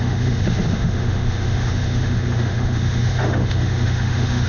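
Boat engine idling with a steady low hum, with a couple of short knocks about three and a half seconds in and near the end.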